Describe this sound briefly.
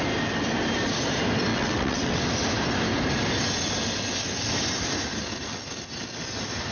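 Double-stack intermodal freight train's cars rolling past: a steady rumble of steel wheels on rail.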